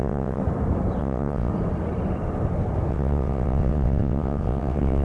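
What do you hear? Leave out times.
Boeing 737-200's Pratt & Whitney JT8D turbofans running at low taxi power, heard from a distance as the jet lines up on the runway: a steady rumble with a faint high whine that comes and goes.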